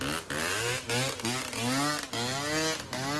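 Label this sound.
motorcycle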